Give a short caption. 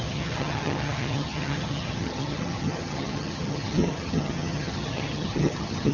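Wind gusting on the microphone over a steady wash of sea noise, with irregular buffeting thumps.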